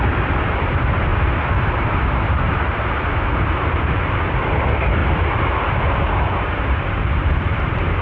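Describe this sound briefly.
Airbus A380's four jet engines at high thrust, a steady loud roar heard from behind as the airliner rolls away down the runway.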